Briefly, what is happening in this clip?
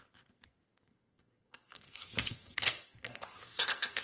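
A square of origami paper being folded by hand on a wooden table.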